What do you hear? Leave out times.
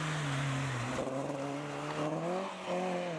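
A small hatchback rally car's engine running hard through a hairpin. Its note falls and rises several times as the driver lifts, brakes and gets back on the throttle.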